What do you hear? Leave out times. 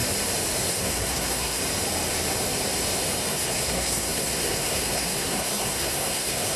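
End mill in a milling chuck slotting AISI 1045 steel on a machining centre.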